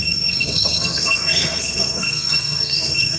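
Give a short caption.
Steady high-pitched insect drone, with repeated short calls that fall in pitch.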